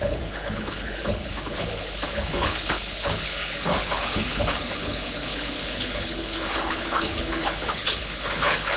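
Meat and onions sizzling in a pot on the stove, with scattered clicks and knocks of a plastic freezer container as a frozen block of celery and herbs is worked out of it.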